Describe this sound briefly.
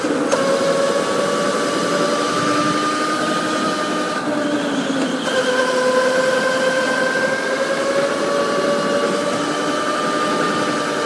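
Electric go-kart motor whining.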